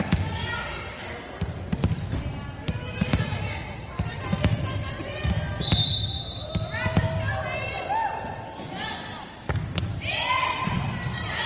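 Volleyball bounced on a hardwood gym floor before a serve, with several voices calling out over it. A referee's whistle blows once, briefly, about halfway through, signalling the serve.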